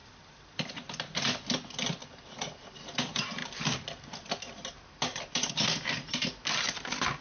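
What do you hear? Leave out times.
Rapid bursts of small clicks and taps as a pry tool is worked around the edge of a Samsung Galaxy J7 (2016) to lift its plastic midframe off, with small parts clicking as they are handled.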